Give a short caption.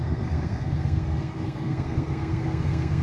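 An EXO commuter train passes.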